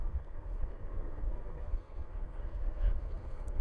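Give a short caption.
Wind rumbling steadily on the microphone of a moving e-bike, with tyre noise from rolling over a rough lane.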